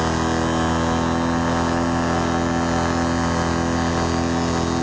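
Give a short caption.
Paramotor's engine and propeller running steadily in flight.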